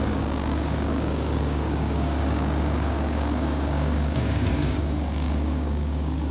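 Engines of several dirt-oval racing karts running at speed as they lap the track, a steady buzzing drone.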